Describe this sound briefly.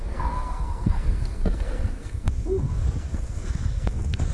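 Footsteps climbing a rocky forest trail, heard as scattered short clicks over a steady low rumble on the microphone.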